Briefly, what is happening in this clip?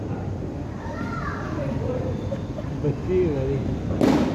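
Players' voices calling out across a netted cricket ground.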